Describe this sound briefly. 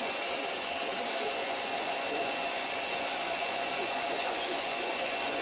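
Doosan CNC lathe running with its spindle turning at about 700 rpm: a steady machine hum with several constant high tones, unchanging throughout.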